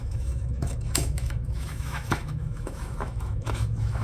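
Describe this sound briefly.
Pages of a paperback picture book being turned and handled: paper rustling and flapping in a series of short bursts, with a few sharper paper snaps, over a steady low hum.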